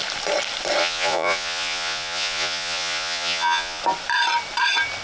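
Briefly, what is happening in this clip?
Food sizzling in oil in a pan while being stirred, with scraping strokes of the spoon.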